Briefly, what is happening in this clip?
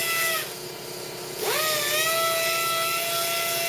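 Small air-powered polisher with a foam pad running with a steady high whine over air hiss while buffing painted metal.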